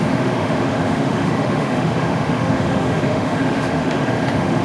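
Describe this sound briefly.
Steady, even background hum like a fan or air conditioner, with a few light clicks as playing cards and pennies are handled on a cloth-covered table.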